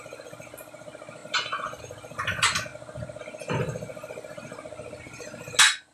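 Steel tyre bar knocking against the steel rim of a truck tyre as the tyre is levered off by hand: a few lighter clanks, then one loud ringing metal strike near the end.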